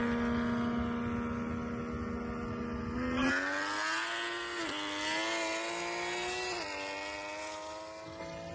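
Car engine at a steady drone, then from about three and a half seconds in accelerating hard at full throttle, its pitch climbing through the gears with three quick upshifts.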